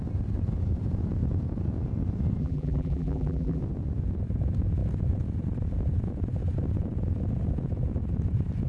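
Steady low rumble of wind buffeting an outdoor microphone, with no clear pitched engine note.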